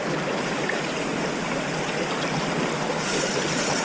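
Creek water running steadily, a faint even rush, with a higher hiss joining about three seconds in.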